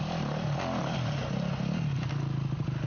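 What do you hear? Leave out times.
Enduro dirt bike engine revving up and down as the bike is ridden over rough ground.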